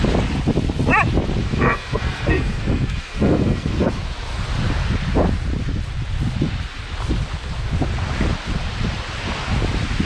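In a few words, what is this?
wind noise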